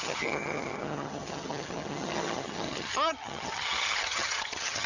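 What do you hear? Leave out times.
Ice hockey skates scraping and carving across the ice, heard close up from a player's helmet camera, with frequent sharp clacks of sticks and puck and a few brief shouts.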